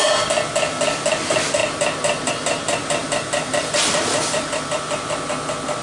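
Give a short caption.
Stainless steel utensils clattering a few times as a conical strainer is set onto a pot.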